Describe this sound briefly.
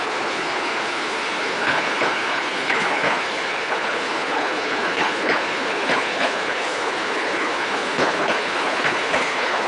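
Passenger coaches rolling past on the rails, a steady rumble with regular sharp clicks as the wheels cross rail joints, often in quick pairs.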